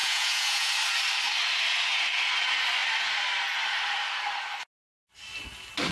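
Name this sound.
circular saw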